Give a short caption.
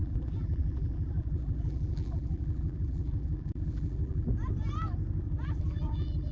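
A car engine running steadily, with people's voices calling out over it at times.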